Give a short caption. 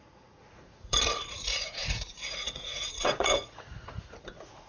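A spoon clinking against a glass mixing bowl and pan.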